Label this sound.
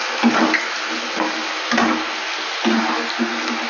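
deep frying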